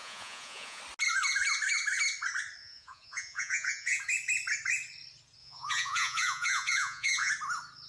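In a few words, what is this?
bird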